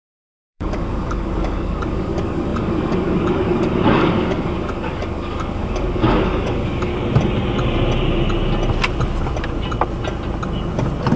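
Dashcam audio from inside a car: steady road and engine noise with a regular tick about twice a second, and several sharp knocks of a collision, the loudest about halfway through. It starts about half a second in and cuts off just before the end.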